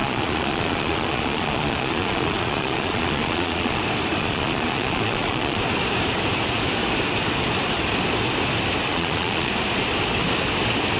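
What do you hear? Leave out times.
A small creek cascade: water rushing steadily over a low rock ledge and splashing into a pool.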